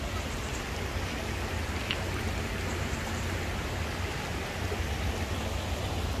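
Steady rush of a shallow stream trickling over rocks and a low weir, under a low rumble. One brief high chirp about two seconds in.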